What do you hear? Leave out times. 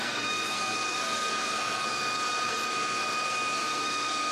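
MAN truck running on a chassis dynamometer, its engine and drivetrain noise mixed with a whine from the rollers.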